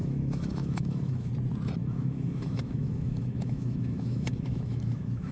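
A steady low engine drone that holds unchanged throughout, with a few faint ticks over it.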